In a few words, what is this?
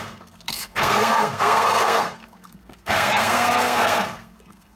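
immersion blender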